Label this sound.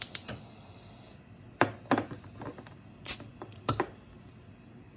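gas stove igniter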